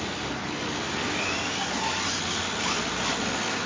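Radio-controlled off-road car running on a dirt track: its motor gives a faint whine that rises briefly a little past two seconds in, over a steady rushing background noise.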